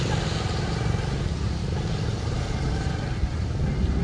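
A vehicle's deep, steady engine-and-exhaust rumble.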